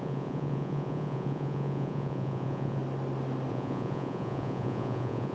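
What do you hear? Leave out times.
Turbocharged car engine heard from inside the cabin, accelerating hard through the gears.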